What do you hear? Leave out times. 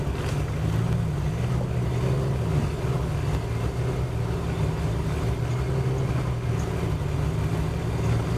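Jeep Cherokee's engine idling low and steady.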